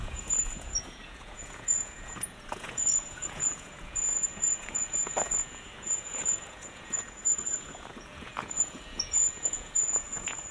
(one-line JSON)
{"title": "Marina, Zaton, Croatia - (787 BI) Squeaking cart", "date": "2021-05-22 15:38:00", "description": "Binaural recording of a squeaking cart used to transport baggage from parking to the boats.\nRecorded with Sennheiser Ambeo Smart Headset on iPhone 12 pro, app: Twisted Recorder.", "latitude": "43.78", "longitude": "15.83", "altitude": "9", "timezone": "Europe/Zagreb"}